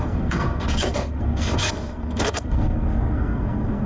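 Short knocks and clatter of a new all-metal radiator and its mounting parts being handled and set in place: about six sharp knocks in the first two and a half seconds, then quieter.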